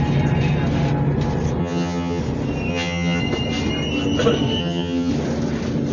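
Chennai Metro train heard from inside the carriage: a steady low hum, with a high squeal from about three to five seconds in.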